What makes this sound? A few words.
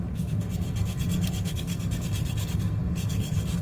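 rubbing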